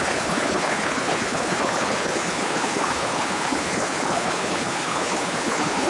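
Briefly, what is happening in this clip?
Rocky mountain river rushing over stones: a steady rush of water.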